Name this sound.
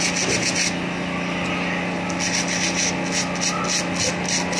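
jewellery rubbing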